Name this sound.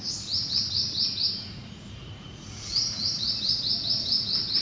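bird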